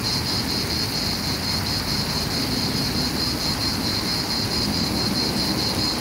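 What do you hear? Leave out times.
A faint, steady chorus of singing insects: one continuous high-pitched, fast-pulsing chirr.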